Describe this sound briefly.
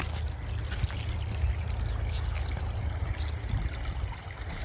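Small creek trickling steadily over a shallow bed, under a steady low rumble.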